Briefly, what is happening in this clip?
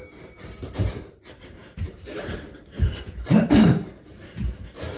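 A man breathing hard and panting through burpees and jogging on the spot, with quick repeated thuds of feet and hands on the floor.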